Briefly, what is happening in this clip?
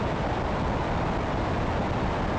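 Steady rush of airflow over a camera mounted on the wing of a small electric airplane in flight: an even, unbroken noise with no motor tone standing out.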